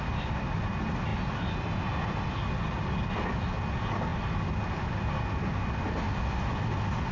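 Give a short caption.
JR West 223 series 3000 subseries electric train with a Hitachi third-generation IGBT inverter running, heard from aboard: a steady rumble of wheels on rail with scattered clicks over rail joints.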